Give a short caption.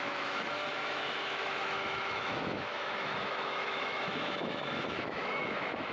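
Case IH MX200 tractor's diesel engine running steadily, heard up close, with a steady whine over it and scattered light clicks.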